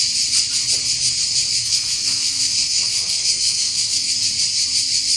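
Steady, high-pitched chirring of insects, pulsing rapidly and evenly.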